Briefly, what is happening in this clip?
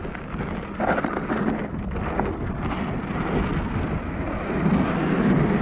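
Cube Stereo Hybrid 160 electric mountain bike ridden over a rough trail: tyres rumbling over dirt and stones, with frequent knocks and rattles from the bike over bumps and wind buffeting the microphone.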